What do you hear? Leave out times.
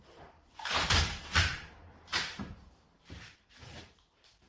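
Knocks and cracks of a painted false timber beam being pried off a plaster wall with a hand tool. Several irregular sharp hits.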